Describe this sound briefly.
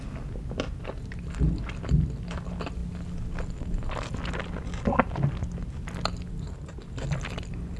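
Close-miked mouth sounds of a person eating: chewing and crunching food, with scattered sharp bites and smacks.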